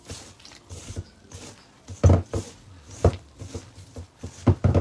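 Gloved hands squishing and working wet bread dough of flour, butter, sugar, yeast and water in a metal mixing bowl. It is a run of irregular soft squelches and thuds, loudest about two seconds in and in a quick cluster near the end.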